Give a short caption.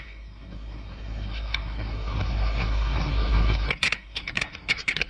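Crackly old film soundtrack: dense, irregular clicks and crackle over a steady low hum.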